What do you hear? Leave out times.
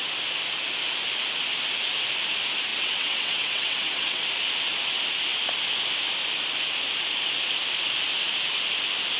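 Water spilling over a low weir and churning in the pool below.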